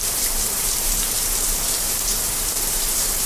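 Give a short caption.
Shower running.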